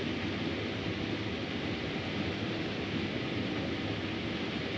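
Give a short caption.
Combine harvester running steadily while harvesting corn: a constant, unchanging mechanical drone.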